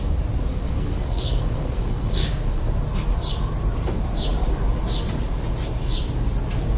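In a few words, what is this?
bird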